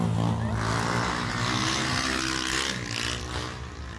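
Motorcycle engine revving as the bike is ridden past on its back wheel in a wheelie, growing fainter after about three seconds.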